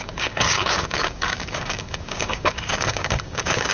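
Thin protective plastic film being peeled off the clear window of a transparent face mask: faint, irregular crackling, loudest about half a second in.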